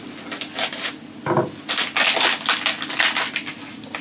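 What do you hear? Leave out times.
Foil blind-bag packet crinkling and crackling as it is handled and torn open by hand: an irregular run of sharp crackles and clicks.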